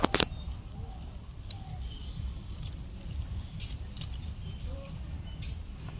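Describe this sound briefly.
Garden ambience.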